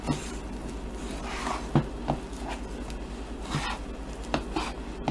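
Chef's knife slicing raw beef on a plastic cutting board while trimming off silver skin: faint scraping strokes with a few light taps of the blade against the board.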